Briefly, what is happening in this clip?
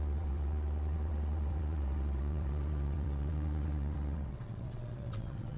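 Detroit Diesel 12.7 Series 60 inline-six in a Freightliner Classic XL semi truck pulling steadily, heard with a high whine that rises and holds.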